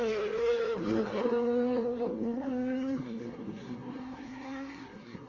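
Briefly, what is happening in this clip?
Traxxas Slash 2WD RC truck's electric motor and drivetrain whining as it is driven hard, the pitch rising and falling with the throttle. There are two loud runs with a quieter stretch between them.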